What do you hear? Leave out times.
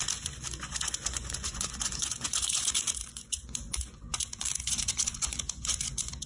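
Snakeskin nail-art transfer foil crinkling and crackling as it is pressed onto long gel nails and peeled off, in quick, irregular crackles with brief pauses.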